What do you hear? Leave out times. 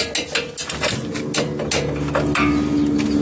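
Hand ratchet clicking in quick runs as a nut is tightened on the outer tie rod end.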